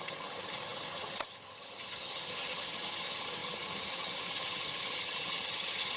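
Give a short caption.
Mushrooms and an onion slice sizzling on a hot salt block over a campfire, with a few small ticks.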